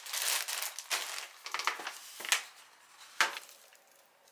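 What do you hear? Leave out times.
Plastic grocery bags and packaging crinkling and rustling as groceries are unpacked, mixed with clinks and knocks of a bottle and packs being set down on a glass table.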